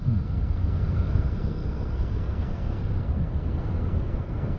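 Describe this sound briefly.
Royal Enfield Continental GT650's parallel-twin engine running steadily at road speed, mixed with wind rush on the rider's microphone.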